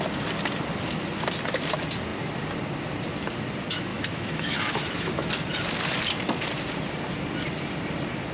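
Plastic trash bags and rubbish rustling and crackling as a grabber tool digs through a dumpster, with a thicker patch of rustling around the middle. A steady low hum runs underneath.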